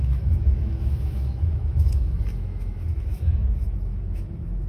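Low, uneven background rumble with a few faint light clicks.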